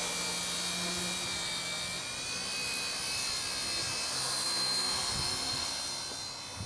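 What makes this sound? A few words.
RC helicopter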